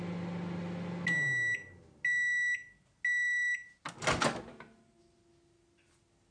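Microwave oven humming, its hum winding down in pitch as it stops, then three long completion beeps about a second apart. About three and a half seconds in comes a brief clatter of the door opening.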